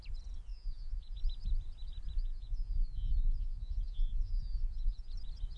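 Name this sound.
songbird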